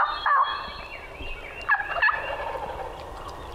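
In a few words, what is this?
turkey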